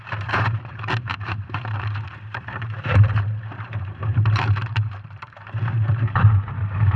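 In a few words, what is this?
paddleboard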